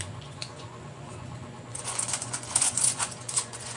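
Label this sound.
coins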